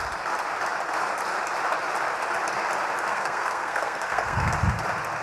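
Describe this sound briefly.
Audience applauding.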